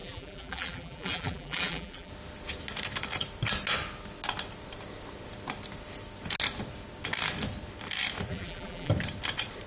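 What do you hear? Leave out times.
Ratchet wrench clicking in short irregular runs while tightening the metal nuts of the hose fittings on a wine pump's brass ports.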